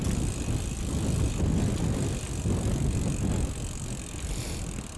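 Strong wind buffeting a bicycle-mounted camera's microphone in irregular gusts as the bicycle rolls along rough tarmac.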